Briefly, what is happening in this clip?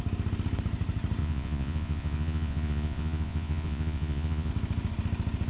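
Suzuki LTZ400 / Kawasaki KFX400 quad's 398 cc single-cylinder four-stroke engine running through a new Yoshimura slip-on exhaust with its spark arrestor still fitted. It idles steadily.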